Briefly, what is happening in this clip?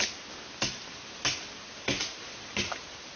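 Sharp knocks and taps against a chicle-tree trunk from a tapper climbing with a rope and working the bark.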